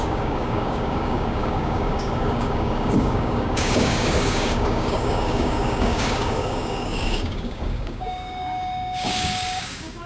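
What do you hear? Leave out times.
Onboard a 2014 Mercedes-Benz Citaro 2 LE city bus: the Daimler OM 936 h diesel engine hums steadily.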